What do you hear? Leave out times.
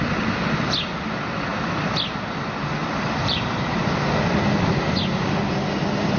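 Street traffic and a Tatra KT4D articulated tram running past on street track, with a steady rumble of wheels and motors.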